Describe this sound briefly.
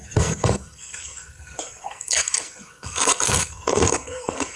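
Close-miked chewing of a mouthful of rice and crisp fried food.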